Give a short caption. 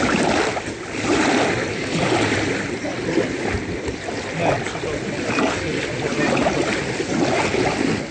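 Small lake waves lapping and washing over a fine gravel shore.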